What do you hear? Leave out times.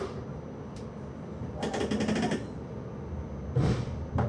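Scattered clicks and knocks inside an electric train's driver's cab.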